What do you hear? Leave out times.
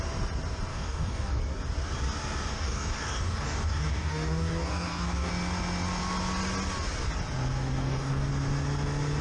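Fiat Panda engine and road noise heard from inside the moving car, a steady low rumble.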